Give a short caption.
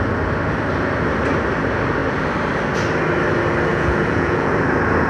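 R62A subway car running along the track, heard from inside the car: a steady rumble of wheels on rail.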